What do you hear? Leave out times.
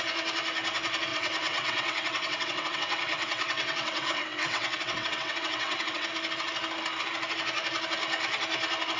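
National electric hand mixer running steadily.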